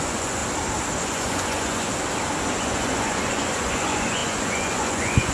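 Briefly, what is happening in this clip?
Outdoor ambience with a steady high-pitched insect drone.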